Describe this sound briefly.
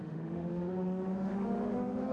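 Racing superbike engines revving hard as the bikes pass, the pitch climbing through each gear and dropping back at the shifts, over and over.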